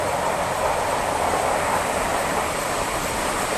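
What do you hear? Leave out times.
Vehicle driving on an unpaved forest road, its engine running with a strong low rumble.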